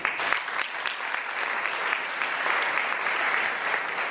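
Audience applauding, many hands clapping at once; the applause breaks out suddenly.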